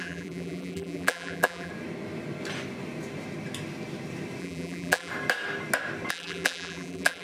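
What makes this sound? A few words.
hammer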